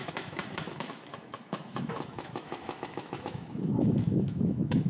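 Paintball marker firing in rapid sharp pops, about four a second, thinning out after about two and a half seconds, with one more shot near the end. From about four seconds in, a low rumble is on the microphone.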